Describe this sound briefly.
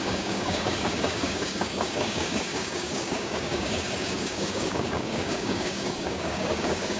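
Freight cars of a long mixed freight train rolling past, a steady rumble with the wheels clicking over the rail joints.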